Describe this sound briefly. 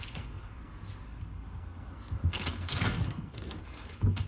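Scattered thumps and taps of a cat jumping, landing and pattering on a wooden floor while playing, with a few sharper knocks.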